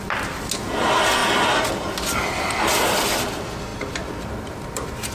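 A wrench clicks a couple of times on a trailer hub's spindle nut as it is snugged up, and then the trailer wheel is turned by hand on its freshly greased bearings, a rushing noise that swells twice.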